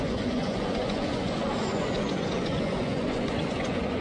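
Steady hubbub of a busy exhibition hall, with an N-scale model express train running along the track close by. A few faint light clicks come near the end.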